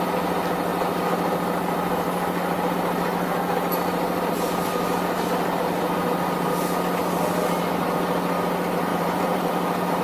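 Metal lathe turning down a metal roller shaft, its cutting tool taking a cut along the surface: a steady, even machine hum with a constant low drone.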